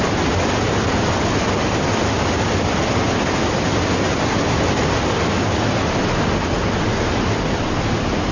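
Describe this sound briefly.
Niagara Falls: a steady, loud rush of falling water, an even wash of noise with no breaks.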